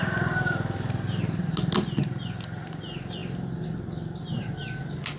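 Ruger SR1911 .45 ACP pistol's slide worked by hand to clear the empty gun. It gives two sharp metal clacks close together about two seconds in and another click near the end. Small birds chirp over and over in the background.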